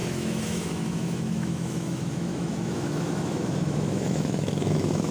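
A motor vehicle engine running close by with some revving, loud and steady, swelling near the end before easing off.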